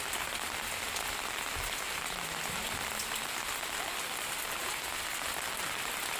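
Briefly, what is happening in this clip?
Light steady rain (drizzle) falling on roofs and wet ground, a constant hiss with many small drip ticks throughout.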